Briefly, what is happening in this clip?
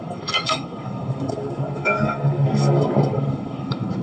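Scattered light clicks and clinks of dishes while eating by hand, a few of them with a brief glassy ring.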